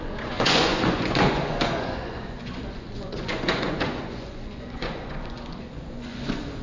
New Taipei City Art Center, Taiwan - In the gallery
In the gallery, Electrician under construction